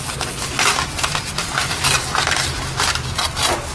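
Sheet of paper rustling and crinkling as it is handled, in irregular short crackles.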